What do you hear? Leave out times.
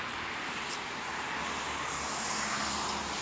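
Street traffic noise: a passing vehicle.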